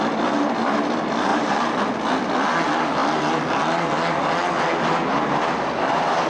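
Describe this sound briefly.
Engine and propeller of a large radio-controlled aerobatic model airplane running hard in flight, its note rising and falling with the throttle.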